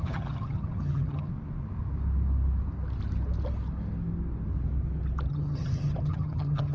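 Running river water with a steady low rumble that swells in the middle, and scattered small clicks and splashes over it.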